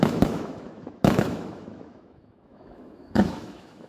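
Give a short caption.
Fireworks display.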